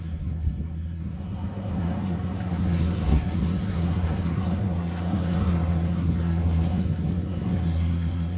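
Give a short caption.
A vehicle engine running steadily.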